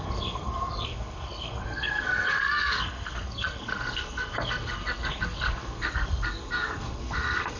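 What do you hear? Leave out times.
Chickens clucking.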